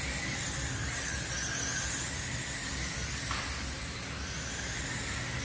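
Several radio-controlled midget race cars lapping a dirt oval: a high-pitched whine from their motors and drivetrains, with several pitches rising and falling as the cars speed up and pass.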